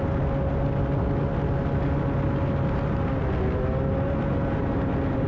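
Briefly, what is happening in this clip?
Two-stroke stock racing outboard on a B Stock Hydro hydroplane, running at race speed with a steady, high-pitched engine note over rushing wind and water.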